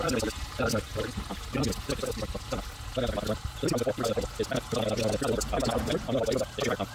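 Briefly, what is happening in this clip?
Sped-up, choppy sound of used cooking oil pouring through a cloth sheet filter into a barrel: a rapid, garbled liquid patter.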